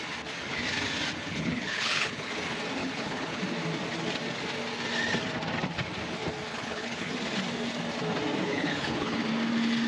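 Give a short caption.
Engine running steadily.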